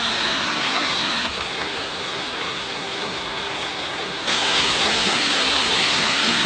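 Steady outdoor ambience, a faint even hiss. It drops in level about one and a half seconds in and rises again, a little louder, about four and a half seconds in.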